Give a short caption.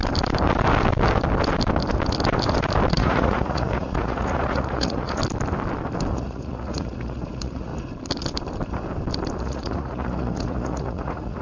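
Mountain bike being ridden over a rough dirt trail: wind buffeting the microphone over continuous tyre and frame rattle with frequent knocks.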